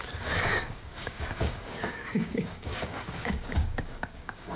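A person's voice in a few short bursts.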